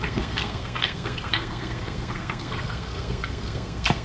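Close-miked eating sounds: soft chewing and mouth noises with scattered small clicks, and one sharper click about four seconds in.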